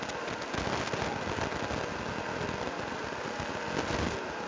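Street sweeper's rotating brush scraping the road: a steady rush of noise full of fast crackles, with the machine's engine running under it.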